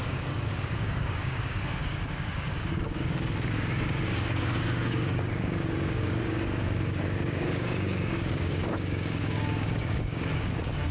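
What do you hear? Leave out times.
Motorcycle on the move: the engine runs steadily under a low wind rumble on the microphone and road noise.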